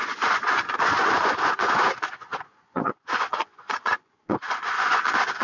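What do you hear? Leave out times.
Cardboard packaging scraping and rustling and plastic wrap crinkling as a telescope tripod is unpacked, in irregular bursts with a few sharp knocks.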